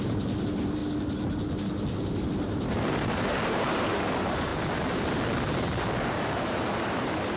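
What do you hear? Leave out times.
Aircraft engine and propeller droning steadily at the open door of the jump plane.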